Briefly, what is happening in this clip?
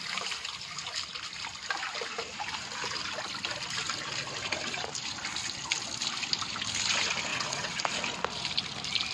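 A stream of water from a pipe pours steadily into a plastic bucket and splashes as a rooster is washed in it by hand.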